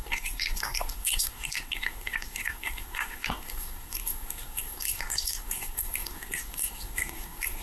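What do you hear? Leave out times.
Cats eating wet food and egg yolk off a glass plate: a dense run of small wet clicks and smacks from chewing and licking.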